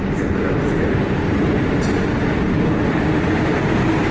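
Amtrak Acela Express trainset rolling out past the platform: a steady low rumble of wheels on rail and passing cars, ending with its power car going by. A few faint, brief high squeaks come in the first two seconds.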